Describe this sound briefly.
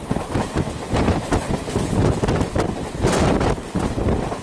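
Wind buffeting the microphone held out of a moving passenger train's window, over the running rumble of the coach on the rails. The noise comes in irregular gusts rather than a steady rhythm.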